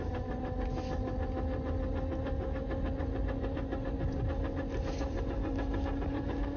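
NV4500 five-speed manual transmission giving a steady gear whine over the truck's engine rumble while driving in a low gear, the pitch holding nearly constant and edging up slightly near the end. The owner traced the noise to a loose, worn input shaft missing a tooth.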